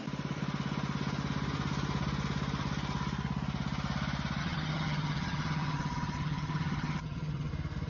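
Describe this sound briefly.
Woodland Mills HM126 portable bandsaw mill running on its Kohler gasoline engine, the band blade sawing through a wild cherry log. The engine drone is steady but changes abruptly in pitch and loudness several times.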